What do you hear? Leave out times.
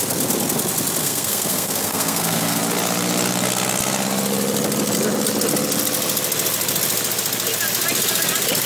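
Ford Model T speedsters' four-cylinder flathead engines revving up and down on the track, the pitch rising and falling several times.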